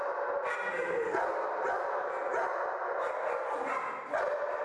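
German Shepherd barking repeatedly at a decoy holding a bite tug during protection training: a loud, steady run of barks, about one to two a second.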